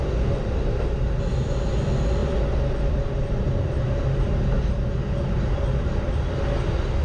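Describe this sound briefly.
Norokko sightseeing train running along the line, heard from aboard: a steady rumble of wheels on the rails, with a faint rhythmic clatter.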